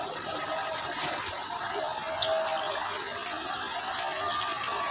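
Jaggery and semolina halwa sizzling in ghee in a karahi: a steady hiss.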